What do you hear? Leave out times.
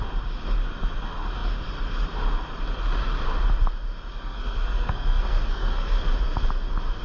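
Foamy surf and whitewater rushing and splashing around a surfboard close to the microphone, with wind buffeting the mic as a steady low rumble.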